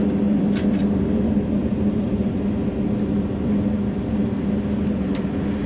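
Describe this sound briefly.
2013 Case 580N backhoe loader's diesel engine running steadily under hydraulic load while the backhoe boom and bucket are worked.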